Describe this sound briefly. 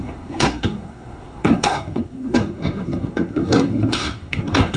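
Metal rod handles clicking and clinking against a cast-iron hibachi as they are worked into place: a string of light, irregular metallic taps and knocks, some with a short ring.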